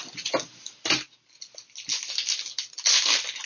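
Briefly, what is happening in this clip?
Foil trading-card pack wrappers being torn open and crinkled, in several bursts of crackling with short pauses between, mixed with the light snap and shuffle of cards being handled.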